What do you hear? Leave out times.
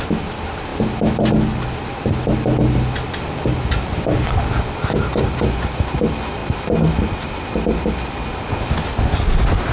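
Marker writing on a whiteboard: a faint, irregular run of short strokes and taps as words are written out letter by letter.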